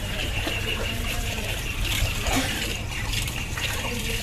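Water sloshing and trickling in a shallow pond, over a steady high-pitched chirring.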